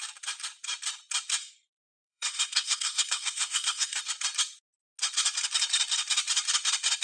Sound effects > Objects / House appliances
powdered-sugar-sifting
Powdered sugar being sifted with a sifter. Recorded with Zoom H6 and SGH-6 Shotgun mic capsule.